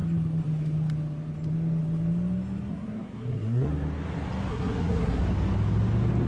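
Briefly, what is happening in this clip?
Sports cars' engines as the cars drive slowly past one after another, revving with pitch rising and falling.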